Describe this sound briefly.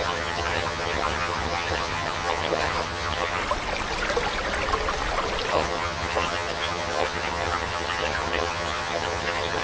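Water from a bamboo fountain spout trickling and splashing steadily into a pool.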